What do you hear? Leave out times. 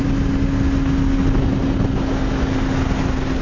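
2009 Yamaha YZF-R6S inline-four with a Two Brothers full exhaust cruising at steady highway speed.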